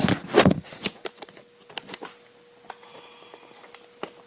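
Handling noise of a phone camera being moved: a loud rustling knock in the first second, then a few faint scattered clicks and taps over a faint steady hum.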